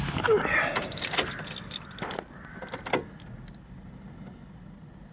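Car keys jangling and clicking as the key goes into a VW Golf Mk5's ignition and is turned to switch the ignition on, without starting the engine. The clicking stops about three seconds in.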